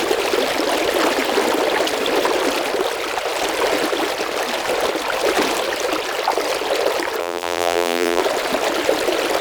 river Drava, Loka - legs and river, close-up flux